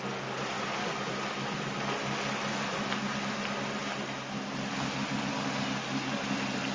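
Boat engines running steadily at low speed, a low hum under a steady rushing noise.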